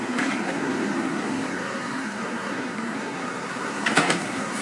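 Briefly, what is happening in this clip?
Tracked mini excavator's engine running steadily as it digs out and dumps earthbags, the drone shifting pitch now and then as the hydraulics work.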